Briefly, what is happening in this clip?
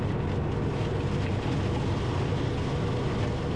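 John Deere 4066M compact tractor's diesel engine running steadily under load, driving a Fieldmaster GM180BB mulcher through gorse, with a constant low hum and a broad mechanical hiss.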